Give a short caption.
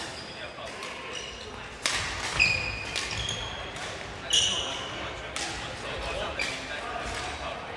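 Badminton play on a wooden hall floor: irregular sharp racket hits on the shuttlecock and short high squeaks of court shoes on the floor, with voices in the background.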